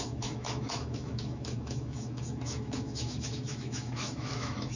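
Hands patting and rubbing aftershave splash into freshly shaved skin: a run of faint, light pats, densest in the first few seconds, over a steady low hum.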